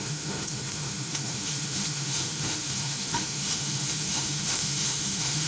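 Onion-and-masala mixture with crushed cooked chicken sizzling in a hot pan while it is stirred with a wooden spatula. A steady frying hiss runs under light scraping and small clicks, with one sharp click a little past five and a half seconds in.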